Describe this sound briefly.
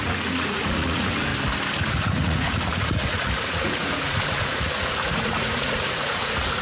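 Small artificial waterfall trickling and splashing steadily over rocks into a lake.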